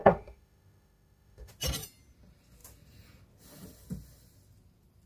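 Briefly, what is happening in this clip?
Kitchen handling sounds at a wooden cutting board.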